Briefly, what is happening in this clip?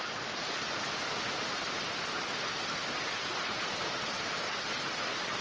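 Hailstorm: hail and heavy rain pelting down on a wooden veranda and its surroundings, a loud, steady, dense hiss with no single impacts standing out.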